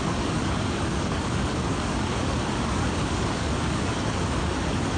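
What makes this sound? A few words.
floodwater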